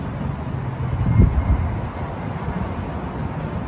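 Steady low rumble of outdoor background noise with wind on the microphone, and a single bump about one and a half seconds in.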